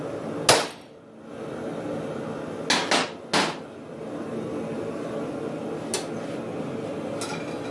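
Hammer striking a hot cut chisel splitting the nib of a red-hot tong jaw held in a vise: one sharp ringing blow under a second in, then three lighter metal clanks close together around three seconds in. Under it all runs the steady noise of a running forge.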